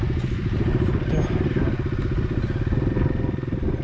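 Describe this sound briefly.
Motorcycle engine running steadily with a rapid, even beat, ridden down a steep mountain descent.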